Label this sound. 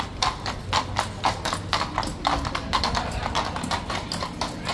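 horse hooves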